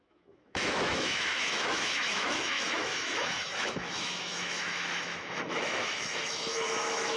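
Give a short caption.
Compressed-air breathing-apparatus cylinders venting through broken-off valves.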